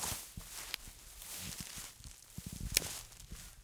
Soft walking through very dry leaves and twigs
autumn, branches, dry, fall, feet, field-recording, footstep, footsteps, forest, leaves, nature, outdoors, path, step, steps, twigs, undergrowth, walk, walking, woods